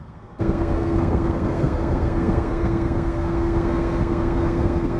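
Motorcycle cruising at a steady speed: a constant, even engine note under dense wind noise, cutting in suddenly about half a second in.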